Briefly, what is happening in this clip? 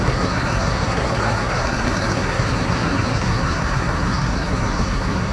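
Fendt 926 Vario tractor's six-cylinder diesel engine running steadily, heard from inside the cab.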